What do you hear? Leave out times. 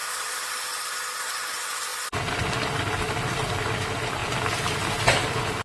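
Kimchi stew simmering and bubbling in a frying pan.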